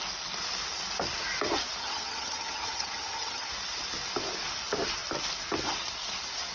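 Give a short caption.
Wooden spatula stirring broccoli and tomato in a pan: irregular scrapes and knocks against the pan over a steady sizzle.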